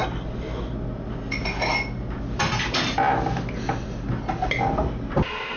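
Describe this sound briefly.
Metal spoon clinking against a bowl several times as someone eats.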